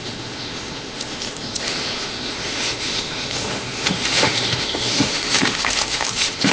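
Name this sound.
paper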